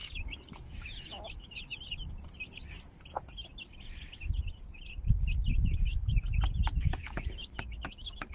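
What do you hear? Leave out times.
A mother hen clucking among her brood of young chicks, which peep continually in short, high calls.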